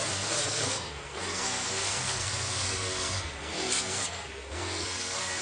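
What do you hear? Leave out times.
Line trimmer running at speed while cutting grass along a path edge, with the throttle eased off briefly several times.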